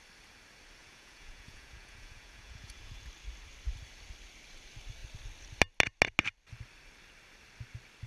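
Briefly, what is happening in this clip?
Steady rush of river water flowing over and through metal walkway grates.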